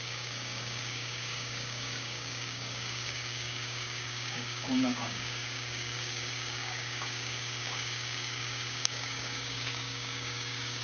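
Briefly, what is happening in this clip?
Electric motor spinning an abrasive polishing wheel while a tin-plated grater blank is held against it to smooth its surface: a steady motor hum under a grinding hiss, with a few brief clicks.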